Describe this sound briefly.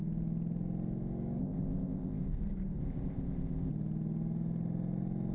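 LS1 V8 engine and exhaust of a third-generation Pontiac Firebird, heard from inside the cabin while driving.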